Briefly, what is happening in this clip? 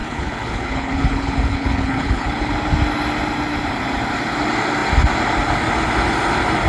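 Case IH Quadtrac 540 crawler tractor's diesel engine working steadily under load while pulling a six-furrow plough, heard across the field and growing gradually louder, with wind buffeting the microphone.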